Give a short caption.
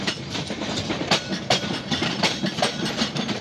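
Train wheels rolling over a bolted fishplate rail joint: a continuous rolling rumble broken by a steady run of sharp clacks as wheel after wheel crosses the joint gap.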